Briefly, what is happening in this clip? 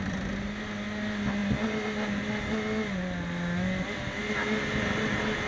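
Car engine heard from inside the cabin on a circuit lap, revving up hard through the gears with a brief dip in pitch at each of two upshifts.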